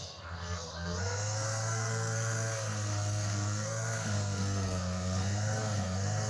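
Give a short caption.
A low, steady droning hum with several overtones, its pitch wavering slowly up and down.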